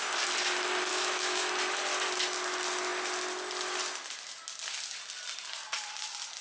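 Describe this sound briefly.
A trash fire crackling and popping.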